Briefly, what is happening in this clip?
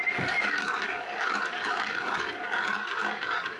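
A marble rolling around a clear plastic marble-run funnel bowl and on down its plastic track: a steady rolling rattle made of many small clicks.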